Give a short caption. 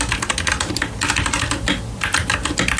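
Typing on a Royal Kludge RK96 mechanical keyboard fitted with Gateron Red linear switches: a dense, continuous run of key clacks.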